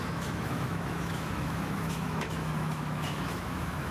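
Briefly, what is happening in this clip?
Road traffic on a city street: cars driving past in a steady wash of engine and tyre noise.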